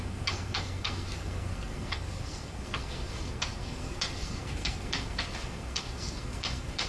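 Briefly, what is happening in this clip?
Chalk tapping and clicking on a chalkboard as equations are written.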